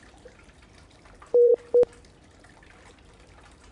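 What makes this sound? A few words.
telephone tone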